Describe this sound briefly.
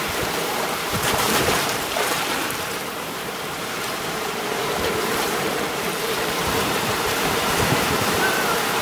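Small ocean waves washing up a sandy beach.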